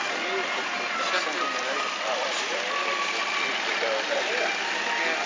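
Avro Lancaster bomber's four Rolls-Royce Merlin V12 engines running steadily as the aircraft taxis along the runway, with people's voices over it.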